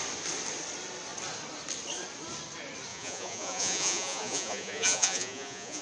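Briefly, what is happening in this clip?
Squash rally: the ball cracks off rackets and thuds against the court walls at irregular intervals, ringing in a large hall, over steady background chatter.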